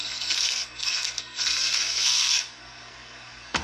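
Cordless DeWalt drill/driver running in three short bursts with a steady high motor whine, the last about a second long, as it drives a screw into a wooden camera mount. A single sharp knock near the end.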